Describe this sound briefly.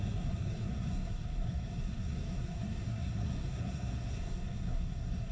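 John Deere 245 excavator's engine and hydraulics running steadily under load, heard from inside the cab, with a few short knocks.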